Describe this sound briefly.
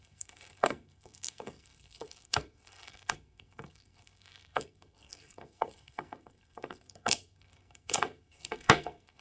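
Hands kneading, squeezing and stretching thick gold slime loaded with glitter and sequins: irregular sticky clicks and pops, with several stretches of denser crackling.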